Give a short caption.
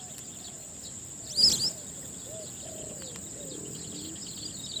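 Outdoor ambience of birds chirping and calling over a steady high-pitched hiss.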